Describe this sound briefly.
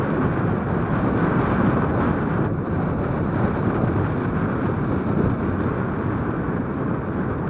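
Wind buffeting the microphone in a steady, rough rush, swelling and easing slightly.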